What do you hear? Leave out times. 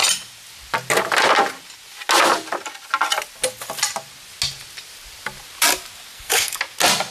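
Irregular knocks and clinks of hard objects being handled and set down, some ringing briefly.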